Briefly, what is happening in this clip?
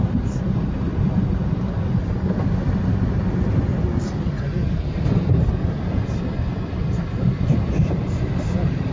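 Low, steady rumble of a car driving through floodwater, heard from inside the cabin, with scattered light ticks of rain on the windshield.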